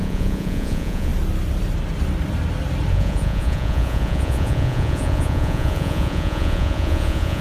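A vehicle's engine running with a steady low rumble, heard from inside the cab while driving along a flooded road.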